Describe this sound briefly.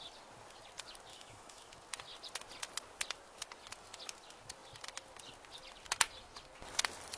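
A domestic rabbit digging in dry, crumbly soil: irregular scratches and sharp clicks of its claws raking the earth and clods dropping, some strokes louder than others.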